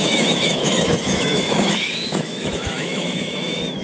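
Electric drive motors and gearboxes of R/C monster trucks whining as they race. The high whine rises and falls with the throttle and drops away shortly before the end.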